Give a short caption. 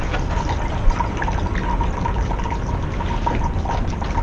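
Water trickling and dripping from bowl to bowl down a small tiered cascade garden fountain, steady throughout, with a faint steady high tone and a few small clicks.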